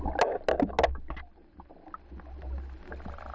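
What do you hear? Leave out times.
Water rushing and splashing against the hull of a small Sabot sailboat heeled over under sail, with low rumbling wind buffeting and knocks on the microphone.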